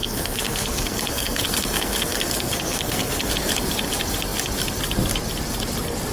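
Fishing reel being wound in quickly, a rapid even ticking that thins out and stops about three and a half to four and a half seconds in.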